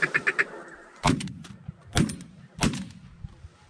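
A short, quick run of duck quacks, then three shotgun shots in under two seconds, the first about a second in.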